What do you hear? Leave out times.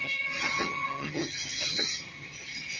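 Freight train wagons rolling on curved track.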